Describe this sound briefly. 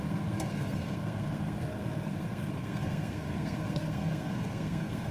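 A steady, unbroken low hum that holds the same level throughout, with a few faint light ticks here and there.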